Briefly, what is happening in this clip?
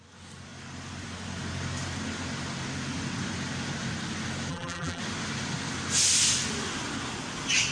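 Street traffic in stop-and-go: a truck or bus engine runs steadily under the traffic noise.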